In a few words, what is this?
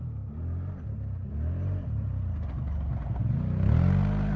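ATV engine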